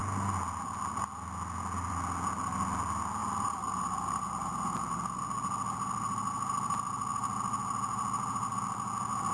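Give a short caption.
A motor vehicle's engine running as it drives along a muddy dirt track, with road and wind noise.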